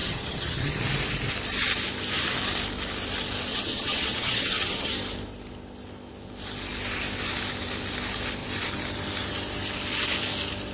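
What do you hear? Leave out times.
Ripe mango being squeezed by a hand in a thin plastic glove: the glove crinkles and rustles against the fruit, with the wet squish of pulp being pressed out.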